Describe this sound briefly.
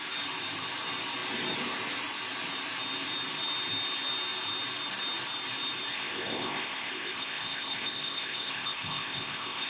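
Hot-air hair styling wand running: a steady rush of blown air with a thin high whine.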